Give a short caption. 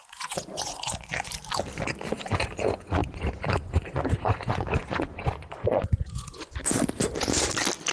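Close-miked chewing of a glazed rice cake and sausage skewer dipped in white sauce: dense crunching and wet, sticky mouth sounds.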